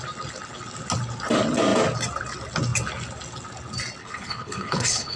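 Sliced red bell pepper going into a simmering beef and potato stew in a metal pan. A metal ladle clinks and scrapes against the pan as it stirs through the sauce, with a cluster of louder clatters about a second and a half to two seconds in and lighter knocks after.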